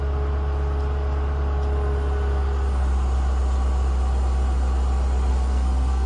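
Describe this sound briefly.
Gehl CTL-70 tracked skid steer's diesel engine running steadily.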